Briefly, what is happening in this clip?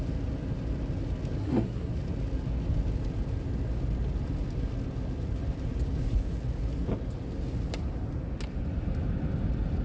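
Road noise inside a car driving on a wet highway: a steady low rumble of engine and tyres, with a few faint knocks now and then.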